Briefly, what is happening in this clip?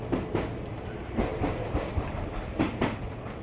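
Former Ginza Line electric railcar running along the line, heard from inside the driver's cab. A steady low rumble is broken by wheel clicks over rail joints, which come at irregular intervals.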